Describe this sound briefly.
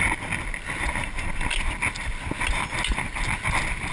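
Mountain bike rolling over a dirt singletrack: a steady rush of knobby tyres on dirt with wind on the microphone, and the frame, chain and camera mount rattling and knocking over bumps.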